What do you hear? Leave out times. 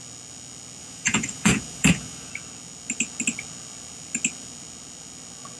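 Computer mouse and keyboard clicks while files are selected and renamed.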